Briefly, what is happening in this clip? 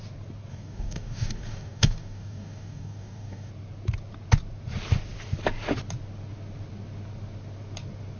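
Computer keyboard typing and mouse clicks: scattered keystrokes in short runs, over a faint steady low hum.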